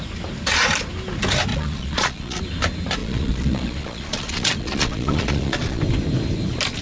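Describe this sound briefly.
Shovel digging in stony soil: the steel blade stabs and scrapes into earth and stones in sharp strokes at uneven intervals, with short rushes of scooped dirt being thrown.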